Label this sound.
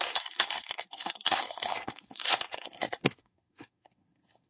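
card pack wrapper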